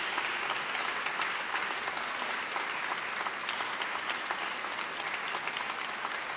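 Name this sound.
applause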